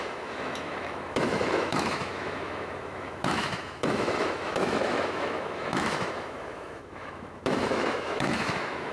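Aerial fireworks bursting overhead: about eight sharp bangs at uneven gaps of roughly half a second to a second and a half, each trailing off before the next.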